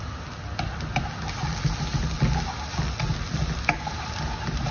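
Chopped onion and garlic sizzling in oil in a nonstick pan, stirred with a wooden spatula that knocks against the pan a few times.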